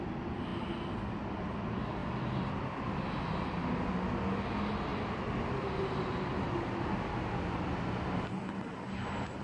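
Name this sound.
metro train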